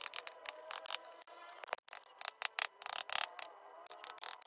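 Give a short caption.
A hand tool working wood.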